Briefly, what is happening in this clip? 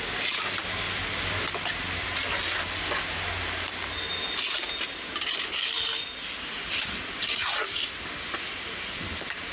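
Hand building work on a brick oven.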